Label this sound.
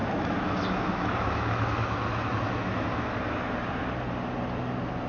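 train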